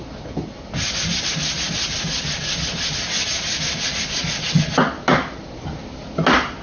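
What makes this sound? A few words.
scrubbing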